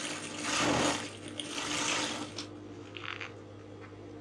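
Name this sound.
sewing machine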